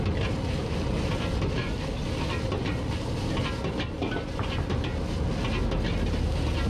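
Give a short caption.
Egg fried rice sizzling in a carbon-steel wok over a gas wok burner with a steady low rumble. A metal ladle scrapes and knocks against the wok.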